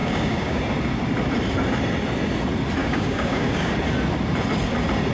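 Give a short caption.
Freight train of orange Wascosa hopper wagons rolling past a level crossing behind an LTE locomotive. The wagon wheels make a steady, loud rumble and clatter on the rails.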